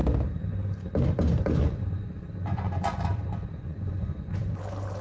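Ladle stirring rice and spiced water in a cooking pot, knocking against the pot several times in quick succession, over a steady low hum.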